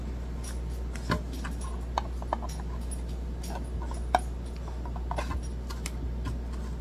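An old knife blade scraping paint and Mod Podge off the center of a painted metal jar lid down to bare metal: faint, irregular scratches and light ticks, the sharpest about three and a half seconds in.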